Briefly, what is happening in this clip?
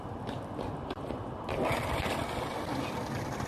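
A skateboarder falling on an asphalt street. A few light clicks from the board come first.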